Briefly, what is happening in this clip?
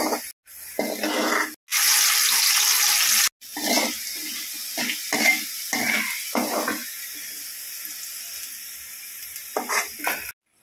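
Spice-coated strips frying in hot oil in a metal wok.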